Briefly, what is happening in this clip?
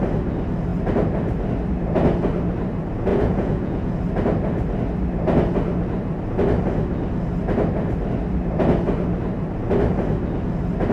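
JR West 225 series electric train crossing a steel railway bridge, heard from a middle car.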